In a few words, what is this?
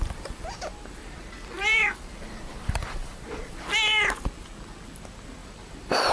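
cat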